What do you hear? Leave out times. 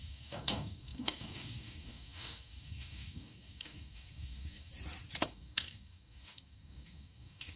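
Meat sizzling over wood embers, a steady hiss broken by frequent sharp crackles and pops from the fire.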